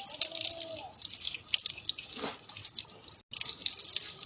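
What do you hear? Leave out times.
Water pouring from a tap and splashing off a plucked chicken carcass onto a wet concrete floor as it is rinsed by hand.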